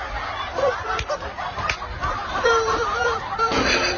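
Rubber duck squeeze toys on the players' feet, squeaking as they are stepped on: a rapid string of short honking squeaks, thickest in the second half, with two sharp clicks about a second and two seconds in.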